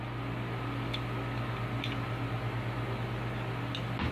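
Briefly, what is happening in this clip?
Metal clicks from a stainless steel multi-tool pliers being handled and its folding parts worked.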